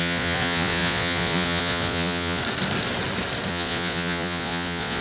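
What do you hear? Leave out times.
Kato model DF200 diesel locomotive and coaches running past on model track.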